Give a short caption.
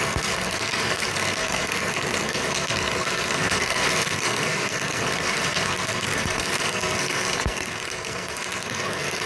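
Stick-welding arc of a 4 mm E6013 electrode at 150 amps from a Multipro EG 200A-SC inverter welder: a steady crackle and sizzle as the rod burns down, easing briefly a few times, with a couple of sharp pops.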